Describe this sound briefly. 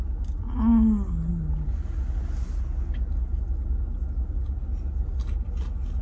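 Chewing and wet mouth clicks from eating a Korean cheese corn dog, over the steady low rumble of an idling car.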